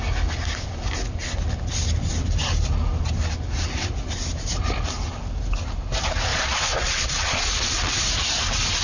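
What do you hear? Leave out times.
Paper towel rubbing along a slipjoint knife's freshly oiled wooden scales, wiping off the excess olive oil.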